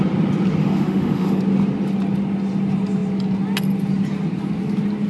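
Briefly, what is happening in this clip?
Airbus A320 cabin noise on the landing rollout.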